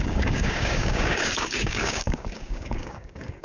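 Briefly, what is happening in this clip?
BMX bike tyres rattling over rough, stony dirt.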